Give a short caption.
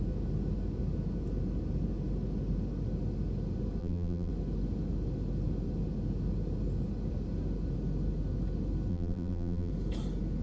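Steady roar of a jet airliner in flight heard from inside the cabin: deep, even engine and airflow noise.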